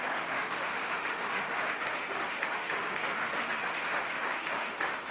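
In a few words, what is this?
crowd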